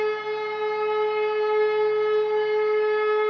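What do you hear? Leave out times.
E57 electromechanical civil-defence siren sounding the all-clear (Entwarnung): one steady held note that neither rises nor falls, its loudness wavering slightly.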